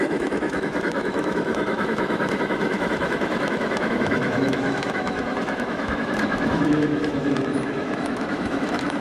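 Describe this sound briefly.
Model steam locomotive and its cars running along model railroad track: a steady rumble of wheels and motor.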